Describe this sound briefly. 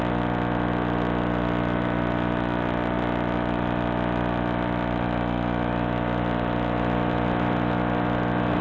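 Electric motor and propeller of a Stratosurfer RC plane running at a steady cruise throttle: a constant hum of several steady tones.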